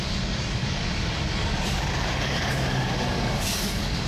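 Freight train rolling past, heard from inside a car: a steady low rumble of the passing wagons, with short hissing bursts about two, three and four seconds in.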